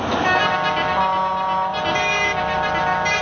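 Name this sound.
truck horn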